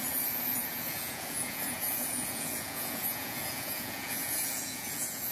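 Passenger train of LHB coaches rolling past on the track: the steady noise of wheels on rail, with a high hiss over it.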